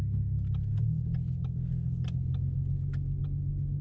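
Ford Mustang engine running steadily at low speed, heard from inside the cabin as a low drone that steps up slightly about a second in, with scattered light clicks over it.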